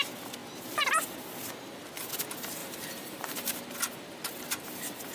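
A cloth rag squeaking on the oiled steel of a crosscut saw blade as it is wiped back and forth: two short, wavering squeaks at the start and about a second in, then fainter scratchy rubbing.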